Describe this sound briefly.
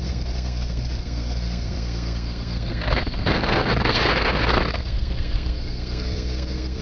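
BMW F800R's parallel-twin engine running under way.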